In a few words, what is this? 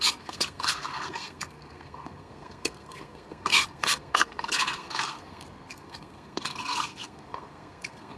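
eating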